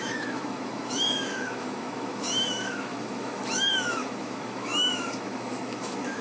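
Young kitten meowing: four high, thin cries about a second apart, each rising then falling in pitch, with fainter cries near the start and end, over a steady low hum.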